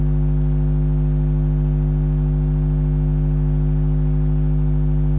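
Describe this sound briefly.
Steady low electrical hum with several overtones, unchanging in pitch and level throughout.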